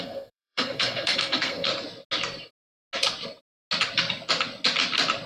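Computer keyboard being typed on: quick runs of keystrokes in several bursts with short pauses between them.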